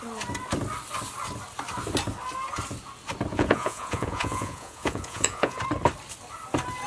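Wooden pestle pounding in a clay mortar, irregular knocks about one or two a second, pounding the ingredients for a papaya salad.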